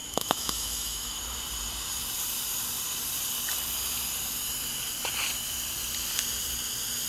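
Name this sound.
sparkler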